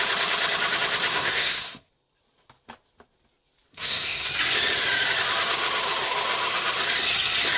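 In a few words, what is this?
hole saw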